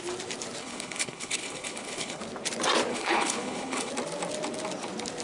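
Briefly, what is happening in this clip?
Paper dollar bills counted by hand: faint, quick rustling and flicking of bills being peeled off a wad and laid down in piles.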